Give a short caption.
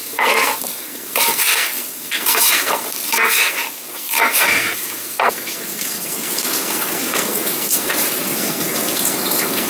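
A knife cutting an onion on a wooden board.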